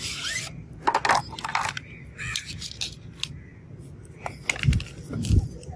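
A straight razor and its clear-lidded presentation box being handled: rustles and light scrapes with several sharp clicks as the box is opened and the razor lifted out, and two dull thumps a little past the middle.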